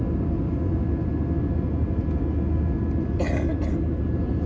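Airbus A320 cabin noise: a steady, loud low rumble of the jet engines and airflow, with faint steady whine tones. A few short bursts of noise come near the end.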